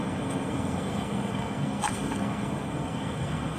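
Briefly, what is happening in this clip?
A few sharp metallic clicks as a splined steel propeller shaft, its tube and clamps are handled and fitted together, over a steady low hum.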